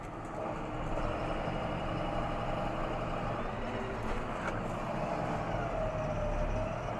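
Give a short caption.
John Deere 7530 tractor's six-cylinder diesel engine running steadily, heard from inside the cab.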